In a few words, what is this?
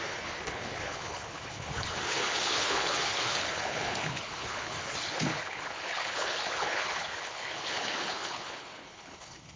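waves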